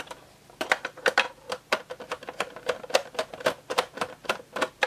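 Screwdriver working a screw out of a metal insert in the plastic oscilloscope case, making a run of sharp, irregular clicks, about three to four a second.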